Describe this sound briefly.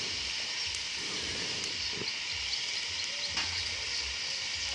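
Steady hiss over a low rumble, with a few light clicks and knocks scattered through.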